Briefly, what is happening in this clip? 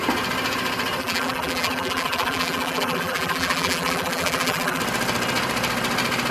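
Tiara sewing machine running steadily at speed, its needle stitching continuously in free-motion embroidery through painted fabric.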